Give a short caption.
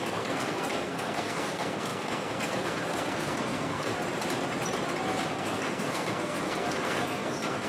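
Steady clattering and clicking of a greenhouse conveyor line running metal carriers along the row, with brief squeaks now and then.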